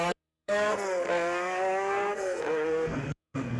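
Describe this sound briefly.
Rally car engines revving hard, the pitch climbing and dropping again and again as the cars change gear and brake through tight corners. Several short passes are joined by abrupt cuts.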